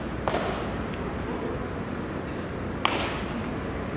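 Two sharp cracks of a pitched baseball arriving at home plate, about two and a half seconds apart, over the steady hiss of an open-air ballpark.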